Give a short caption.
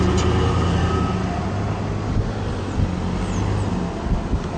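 A motor vehicle passing on the street.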